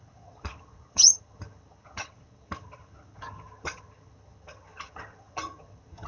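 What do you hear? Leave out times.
Konin (kolibri ninja sunbird) calling in its cage with short, sharp ticking chips.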